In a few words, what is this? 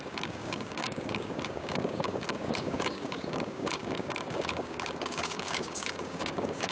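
bicycle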